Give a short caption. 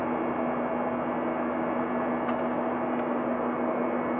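Steady jet cabin noise inside a Boeing 737-900: the even rush of airflow and the drone of its CFM56-7B turbofan engines, with a constant low hum running through it.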